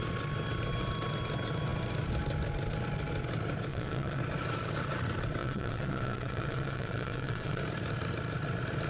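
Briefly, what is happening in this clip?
Boat's outboard motor idling steadily.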